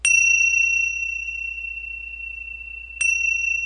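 A high, clear bell-like chime struck twice, about three seconds apart. Each strike rings on as one pure tone and fades slowly.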